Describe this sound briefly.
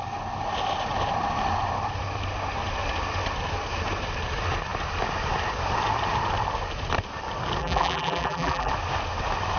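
Freefall wind rushing over a helmet-mounted camera, a loud steady rumble of wind noise.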